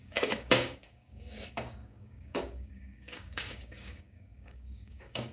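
Irregular clicks and knocks as plastic seasoning containers and their lids are handled: about ten sharp taps, the loudest pair just under half a second in, over a steady low hum.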